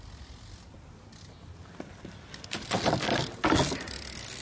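BMX bike taking off from stacked wooden ramps at a curb: a quick clatter of clicks and rattles as the wheels run over the ramps, then one loud thud as the bike lands on the road a little over three seconds in.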